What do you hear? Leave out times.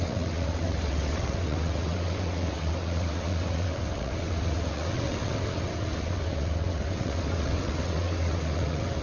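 A ferry's engines running steadily with a deep drone, over the rushing noise of the churning wake behind the boat.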